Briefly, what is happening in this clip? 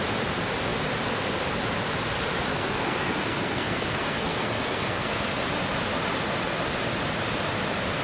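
Loud, steady rush of a tall waterfall on the Pigeon River plunging into its gorge, an even, unbroken roar of falling water.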